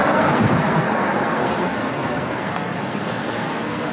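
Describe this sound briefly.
Street traffic noise from cars on the road.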